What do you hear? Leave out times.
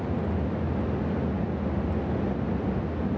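Steady, even rushing noise with a faint low hum and no voice.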